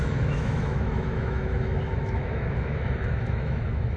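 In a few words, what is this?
vehicle traffic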